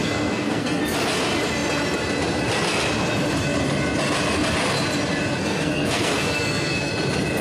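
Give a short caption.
Double-stack intermodal well cars rolling past over a grade crossing: a steady rumble with the clatter of wheels over rail joints.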